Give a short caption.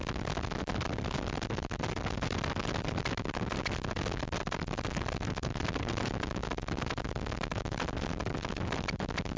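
Steady wind buffeting on the microphone of a camera mounted on a touring motorcycle at highway speed, with the bike's engine and road noise under it.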